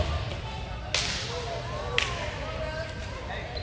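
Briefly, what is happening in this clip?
Volleyballs being struck and bouncing on a hardwood gym floor.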